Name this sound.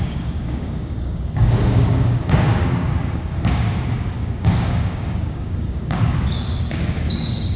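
basketball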